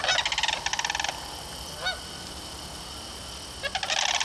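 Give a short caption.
Sandhill cranes calling.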